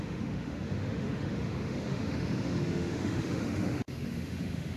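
Steady low outdoor background rumble with no distinct events; the sound cuts out for an instant about four seconds in.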